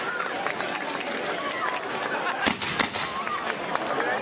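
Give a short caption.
Shotguns fired at a burning rag-doll effigy.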